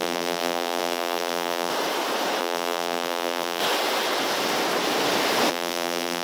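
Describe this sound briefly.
Heavy sea swell breaking on the beach.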